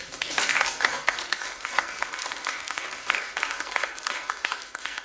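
Audience applauding: many people clapping, starting about half a second in and continuing throughout.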